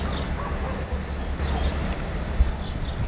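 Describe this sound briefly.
Low, steady rumble of an approaching freight train's diesel locomotives, with small birds chirping now and then over it.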